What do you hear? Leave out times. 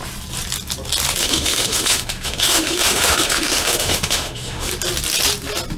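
Foil trading-card pack wrapper being torn open and crinkled by hand.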